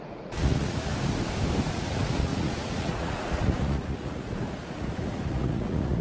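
Fast-flowing floodwater rushing across a road, a steady loud noise of water starting suddenly about half a second in, after a quieter stretch of wind noise.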